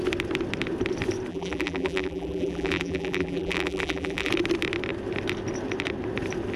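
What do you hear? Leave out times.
Vehicle driving along an unpaved forest road: steady engine and tyre noise, with many small clicks and crackles of stones under the tyres.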